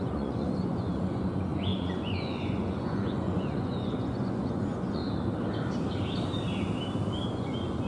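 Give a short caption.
Small birds giving repeated short, high chirps and twitters over a steady low background rumble.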